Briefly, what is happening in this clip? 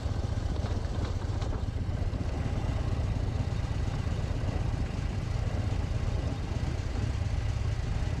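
Harley-Davidson V-twin engine running steadily as the motorcycle rides along, with a deep low exhaust note under a steady rush of noise.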